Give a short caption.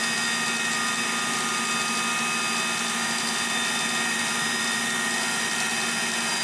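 Sharp 8x20 automatic cylindrical grinder running under power.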